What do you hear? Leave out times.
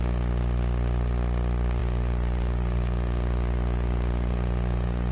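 Steady low electrical hum with hiss on an otherwise silent soundtrack, unchanging throughout.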